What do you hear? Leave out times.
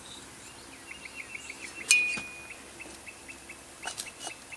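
A small bird chirping over and over in the background, a quick run of short notes. Among the chirps come a few metal clinks as the chainsaw's piston ring is handled.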